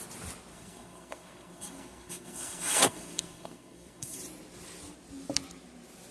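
Phone handling and soft rustling close to the microphone in a small enclosed space, with a louder rustle swelling into a knock about three seconds in and a sharp tap about five and a half seconds in.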